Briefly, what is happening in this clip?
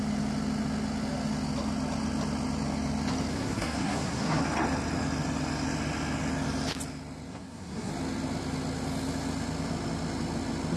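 Diesel engines of a tracked excavator and a Caterpillar backhoe loader running, the machines working under load to free the backhoe from deep mud.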